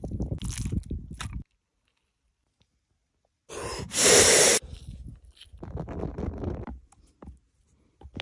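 Snow crunching as it is rubbed onto raw beef. After a pause, a short, loud rush of air at the hole of a burning Swedish log stove, then a few light knocks near the end.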